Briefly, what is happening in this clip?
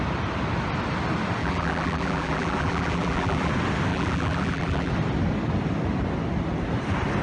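Ocean surf washing onto a sandy beach.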